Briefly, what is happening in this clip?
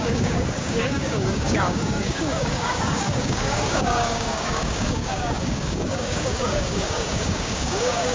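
Outdoor crowd babble: many people talking at once, no single voice standing out.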